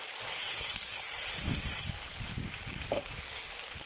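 Diced potato, onion and chicken fillet sizzling as they fry in hot oil and butter in a cast-iron kazan, a steady hiss, with some low rumbling around the middle and a single click about three seconds in.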